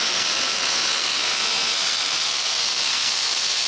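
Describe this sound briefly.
Chicago Central & Pacific diesel locomotives running past at close range, their engines and wheels on the rails making a loud, steady noise.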